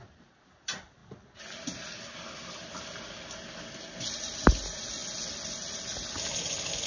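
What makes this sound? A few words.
rain and tap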